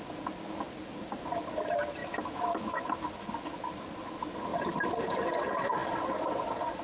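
Scuba diver's exhaled bubbles heard underwater: two bursts of bubbling and crackling from the regulator's exhaust, a few seconds apart, over a faint steady hum.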